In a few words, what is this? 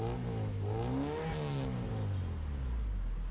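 car exhaust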